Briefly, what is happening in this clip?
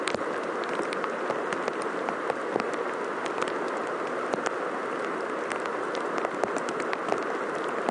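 Flooded creek running fast over rapids, a steady rush of water, with rain falling and many sharp drop ticks close to the microphone.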